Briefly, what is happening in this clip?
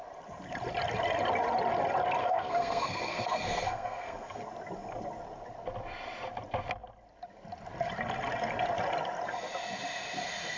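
Scuba regulator breathing heard underwater.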